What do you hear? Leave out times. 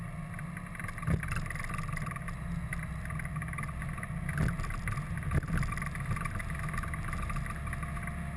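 Vehicle on the move: a steady, muffled low rumble of engine, tyres and wind as picked up by a vehicle-mounted camera.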